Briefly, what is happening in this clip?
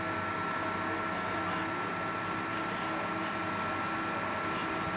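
Passenger boat's engine running steadily, a constant drone with a steady high whine, over a rushing noise of water and wind.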